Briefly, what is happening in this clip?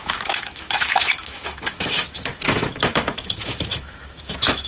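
Hands working on a bare aluminium motorcycle engine crankcase: irregular light clicks and taps of metal parts.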